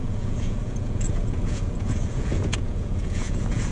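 Jeep engine running steadily at low revs, heard as a low rumble. One sharp click about two-thirds of the way through.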